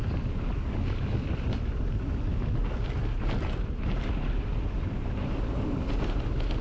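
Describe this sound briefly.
Wind buffeting the microphone of a camera on a moving mountain bike, over the rumble of tyres on a dirt road and frequent small rattles and knocks from the bike going over bumps.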